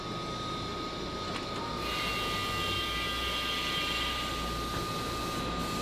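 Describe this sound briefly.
Steady foundry machinery noise with a continuous high-pitched whine.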